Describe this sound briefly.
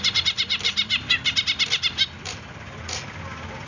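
Caged green leafbird (cucak ijo) singing. A few sweeping whistles and chips come first.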